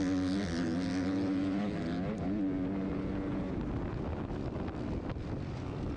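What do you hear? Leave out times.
Dirt bike engine running hard under the rider, its pitch rising and falling again and again as the throttle opens and closes and the gears change.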